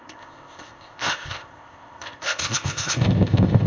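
Triumph Bonneville Bobber's parallel-twin engine being started: the starter cranks briefly, and about three seconds in the engine catches and runs loudly and steadily.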